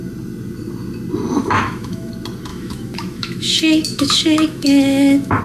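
Eggs being beaten in a ceramic bowl with a silicone-coated whisk. There is a single clink about one and a half seconds in, then quick rattling strokes of the whisk against the bowl from about halfway through.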